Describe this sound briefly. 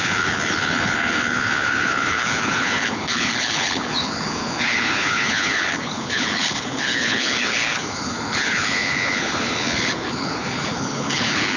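Electric rotary nail grinder buzzing against a Weimaraner's toenails, its pitch wavering under load.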